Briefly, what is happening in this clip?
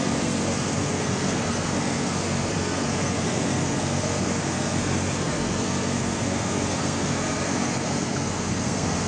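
Electric blower fan keeping a bouncy castle inflated: a loud, steady rush of air with a low motor hum under it.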